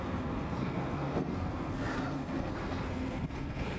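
Steady, loud low rumbling noise with faint voices mixed in, and a few brief high-pitched sounds about halfway through.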